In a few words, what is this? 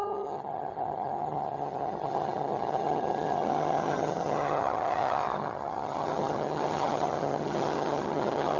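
train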